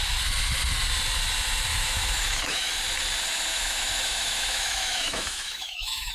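Handheld power drill running at high speed, boring through aluminium extrusion in a drill jig. The steady motor whine holds for about five and a half seconds, with one sharp click about two and a half seconds in, then winds down.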